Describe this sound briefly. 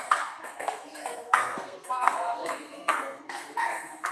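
Table tennis balls clicking off paddles and tables in back-and-forth rallies, from several tables at once, with people's voices in the background.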